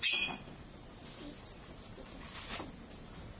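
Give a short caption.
A steady high-pitched insect drone.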